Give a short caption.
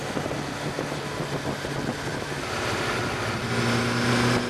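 Motorcycle engine running at road speed, heard from the rider's seat with wind rushing past.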